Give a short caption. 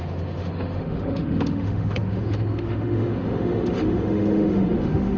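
A car engine running close by.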